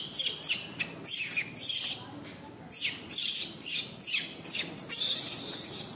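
Macaques screeching: a rapid run of short, shrill, falling squeals, about two a second, dying away near the end.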